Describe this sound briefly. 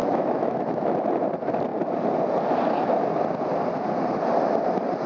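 Steady rush of wind and road noise from a Honda CBR250R motorcycle riding at speed.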